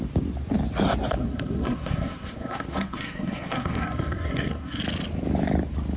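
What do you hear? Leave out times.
Kitten purring steadily close by, the purr swelling and fading with each breath.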